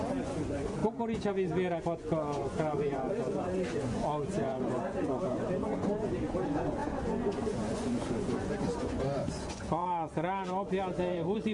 bratislava, market at zilinska street
vendor explaining how times and people are changing around the marketplace
3 September, 10:36